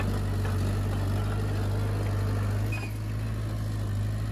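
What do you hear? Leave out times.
Komatsu D20P bulldozer's diesel engine running steadily while the dozer pushes soil.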